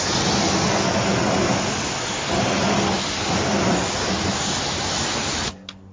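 Pressure washer jet spraying water onto a car tyre and alloy wheel, rinsing off the foamed wheel and tyre cleaner. It is a loud, steady hiss that starts just after the opening and stops abruptly about five and a half seconds in.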